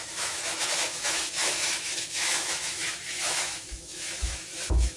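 Soft rubbing or scraping strokes repeated about twice a second, then a few dull knocks, the loudest about five seconds in.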